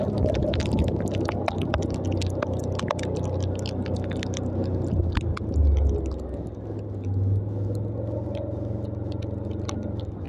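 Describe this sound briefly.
Motorcycle engine running at a steady low drone while riding on a wet, muddy road.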